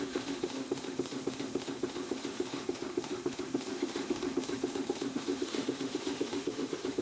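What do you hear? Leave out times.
Märklin 4147/11 live-steam ship's engine running at speed, a rapid, even beat of exhaust steam with hiss over it, as it drives a dynamo.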